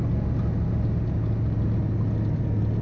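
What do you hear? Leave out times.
Side-by-side utility buggy's engine running as it drives, a loud steady drone with a low hum under it.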